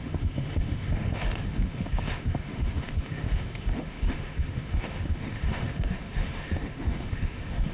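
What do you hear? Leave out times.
Footsteps crunching and thudding on a dry, rocky dirt trail, a steady run of dull thumps with sharp clicks of stones underfoot, heard through a body-worn action camera, with a little wind on the microphone.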